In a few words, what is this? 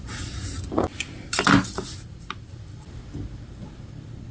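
paper and ruler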